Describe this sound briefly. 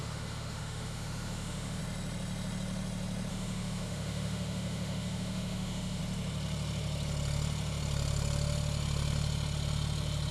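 John Deere four-wheel-drive tractor's diesel engine running steadily under load, pulling an implement through deep mud.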